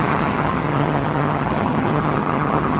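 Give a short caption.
Steady road traffic noise: a constant rush of passing cars with a low hum underneath.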